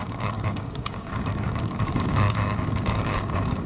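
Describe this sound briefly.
Bicycle riding noise on a handlebar-mounted GoPro Hero 2: wind buffeting the microphone and a low road rumble.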